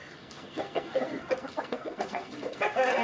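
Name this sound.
chicken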